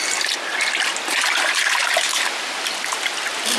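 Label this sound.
pouring water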